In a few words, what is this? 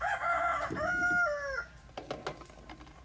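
rooster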